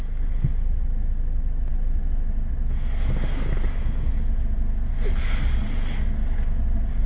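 Steady low rumble of a stationary car with its engine idling, heard inside the cabin through a dashcam's built-in microphone. Twice a wash of hiss swells up briefly and fades.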